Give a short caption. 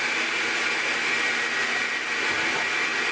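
Electric food processor running steadily on its low setting, its blade whirring through basil, pine nuts and olive oil as the pesto is blended. Its motor gives a steady high whine over a loud whir.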